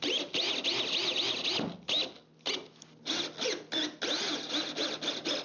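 Cordless drill driving bolts down through the rack rail, threading them into deliberately undersized holes. Its motor whine rises and falls in several short trigger-pulled runs, with a brief lull about halfway through.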